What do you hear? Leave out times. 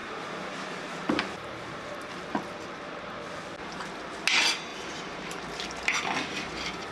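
A metal skimmer scraping and clinking against the inside of a kazan as cooked meat and potatoes are lifted out onto a wooden board, with scattered sharp knocks.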